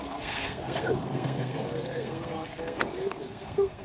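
Background voices of several people talking, with no clear words, and a sharp click at the start and another about three seconds in.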